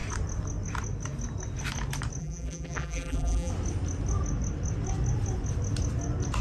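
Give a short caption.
Light plastic clicks and taps as a plastic bumper is handled and fitted onto a small RC car's chassis.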